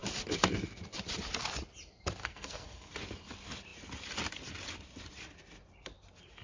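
Cardboard being handled and laid down under the wheel: rustling and scraping, with a few sharp knocks scattered through, getting quieter toward the end.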